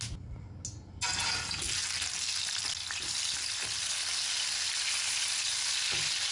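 Boiled chicken pieces going into hot oil in a pot. After a couple of light clicks, a loud sizzle starts about a second in and settles into a steady frying hiss.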